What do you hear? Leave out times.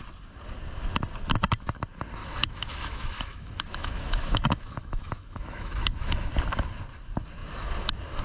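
Skis scraping and chattering over crunchy, hard-packed snow on a downhill run.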